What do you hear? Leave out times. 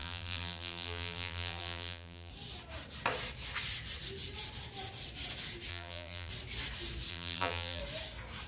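Hand wet-sanding of a steel skid plate with soapy water: sandpaper rubbed over the wet metal in quick back-and-forth strokes.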